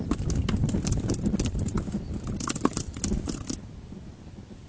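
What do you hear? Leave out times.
Typing on a compact low-profile keyboard.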